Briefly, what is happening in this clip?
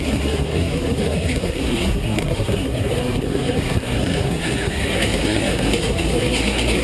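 Racing go-kart engine heard onboard, running hard the whole time. Its pitch rises as the kart speeds up on the straights and drops as it slows for the corners.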